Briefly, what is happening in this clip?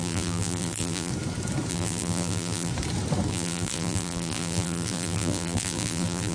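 Split-wood campfire burning, crackling with frequent irregular sharp pops and snaps over a low, even rush of flame.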